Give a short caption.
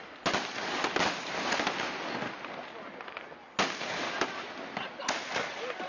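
Aerial fireworks going off.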